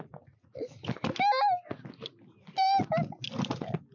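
A young girl squealing in two long, high-pitched cries, excited and half protesting, half laughing.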